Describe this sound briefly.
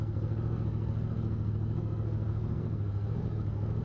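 Drag racing car's engine idling steadily, heard from inside the cockpit.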